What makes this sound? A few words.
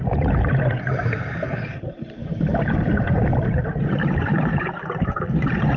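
scuba bubbles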